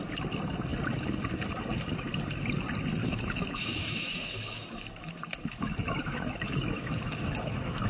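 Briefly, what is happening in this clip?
Scuba diver breathing through a regulator underwater.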